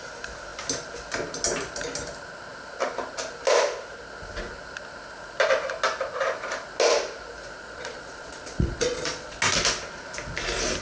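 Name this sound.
hand mixer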